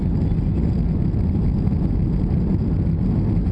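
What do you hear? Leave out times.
Steady low rumble of an Airbus A320-200 heard from inside the passenger cabin, its engines running as it rolls along the runway for takeoff.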